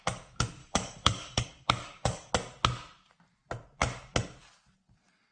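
A hammer tapping a key lock tumbler into a truck's chrome exterior door handle, with sharp strikes at about three a second. There is a short pause a little past halfway, then three more taps before they stop.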